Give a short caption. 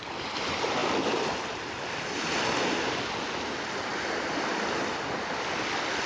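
Small waves breaking and washing up onto a sand-and-pebble beach.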